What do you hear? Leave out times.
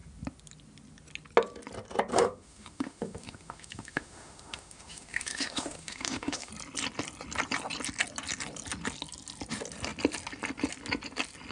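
Close-miked eating of kimchi and grilled Spam with rice: wet chewing, crunching and lip-smacking mouth sounds, made up of many quick clicks and squelches.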